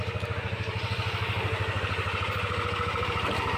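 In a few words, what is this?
motorcycle engine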